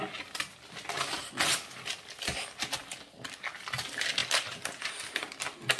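Glossy catalogue paper rustling, crinkling and tearing as a Boston terrier bites and rips at the pages, in irregular quick crackles.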